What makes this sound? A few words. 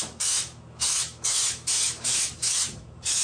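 spray gun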